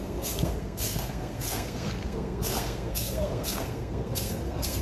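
A knife working with a steady back-and-forth rhythm, each stroke a bright scraping hiss, about two strokes a second.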